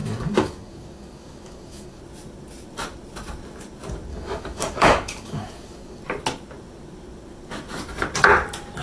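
Kitchen knives cutting and peeling ripe persimmons on a wooden cutting board: scattered light taps and scrapes, with two sharp knocks of a blade on the board, about four and a half seconds in and again near the end.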